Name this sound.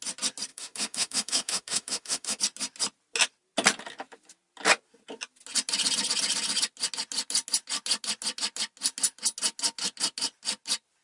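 hand file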